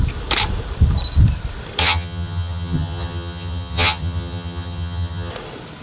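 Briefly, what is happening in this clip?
Camera shutter clicks.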